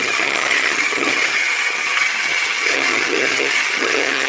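Electric hand mixer running steadily, its beaters whisking thick semolina-and-flour cake batter in a plastic bowl, briefly louder near the end.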